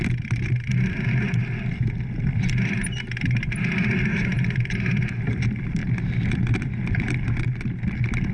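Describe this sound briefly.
Mountain bike riding fast over a rough forest dirt trail, with a steady low rumble of wind and ground noise on a bike-mounted action camera's microphone and frequent sharp clicks and knocks from the bike rattling over bumps.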